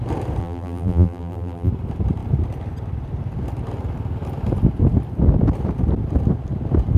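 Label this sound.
wind noise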